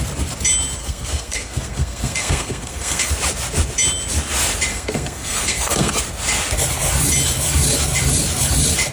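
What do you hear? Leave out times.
Pastel sticks scribbling and rubbing on sketchbook paper in many short, scratchy strokes.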